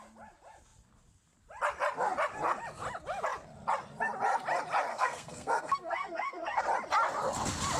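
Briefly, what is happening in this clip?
Dogs in a fight.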